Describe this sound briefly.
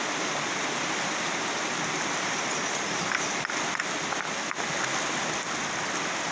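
Fast-flowing river rushing over rocks: a steady hiss of moving water.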